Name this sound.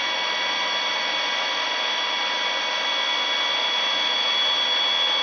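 metal lathe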